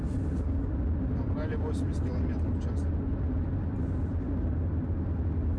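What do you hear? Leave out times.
Steady low rumble of road and engine noise inside a Chery Tiggo 8's cabin at highway speed on a smooth road, with scattered light ticks. The recording was made to show the vibration that sets in from about 80 km/h, a common complaint among Tiggo 8 owners.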